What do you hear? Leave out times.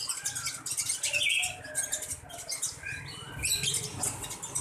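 Caged konin ijoan, a small songbird, calling in many short, high chirps and twitters.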